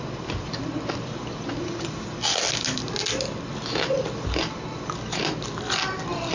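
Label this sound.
green onion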